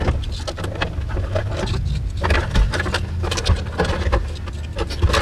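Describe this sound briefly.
Irregular small clicks, taps and rattles of hands working behind a car's dashboard at the back of the instrument cluster, over a low steady rumble.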